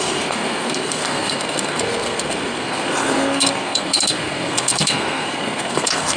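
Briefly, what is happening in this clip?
Sump plug being refitted to the oil pan and tightened with a socket wrench: irregular metallic clicks and taps.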